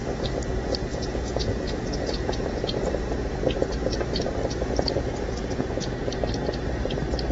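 Chicken adobo braise simmering in a pot, a dense, steady crackle of small bubbles popping in the sauce.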